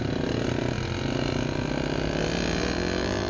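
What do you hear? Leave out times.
Two motorcycle engines riding off-road: a 125 cc pit bike close by and a Jawa 250 two-stroke single ahead. Their pitch rises and falls as they rev and change gear.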